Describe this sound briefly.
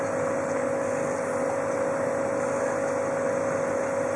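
Steady electrical hum with a background hiss, holding one pitch throughout.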